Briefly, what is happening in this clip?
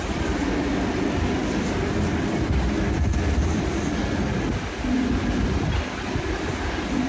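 Electric hair clippers buzzing steadily as they are worked over the back of the neck and head during a cleanup, with a low continuous rumble underneath.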